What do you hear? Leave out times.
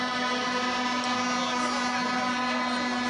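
A horn blown by a fan in the crowd, one long note held steady in pitch, over the general noise of the crowd.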